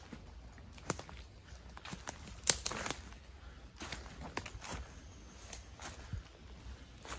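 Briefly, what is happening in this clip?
Footsteps crunching and rustling through dry fallen leaves in an uneven walking rhythm.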